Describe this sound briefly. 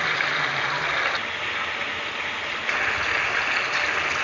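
Boneless chicken pieces sizzling and bubbling in hot oil and their own juices in a wok on a high flame, a steady hiss, with a couple of sharp clicks from the wooden spatula.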